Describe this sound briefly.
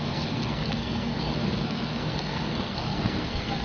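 Water trickling steadily in a tiered garden fountain.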